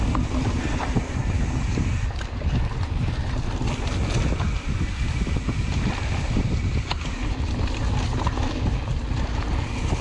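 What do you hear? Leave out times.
Wind buffeting the microphone of a camera on a mountain bike riding fast along a cross-country dirt trail, a steady rumble with tyre and trail clatter underneath.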